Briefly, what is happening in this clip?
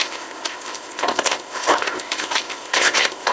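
A trowel stirring thick wet clay mud in a metal tub, making many quick wet squelches and scrapes.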